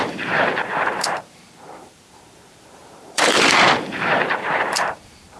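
.44 Magnum revolver, a Taurus Raging Bull with a 6.5-inch barrel, fired twice about three and a half seconds apart. The first shot's report lands right at the start and the second about three and a half seconds in. Each shot is followed by a rolling echo that dies away over about a second and a half.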